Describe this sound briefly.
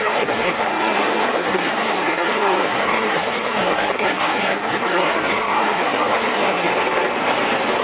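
HEMSAW DC8080 industrial bandsaw cutting through a vehicle's steel body: a steady metallic grinding hiss with a faint high whine.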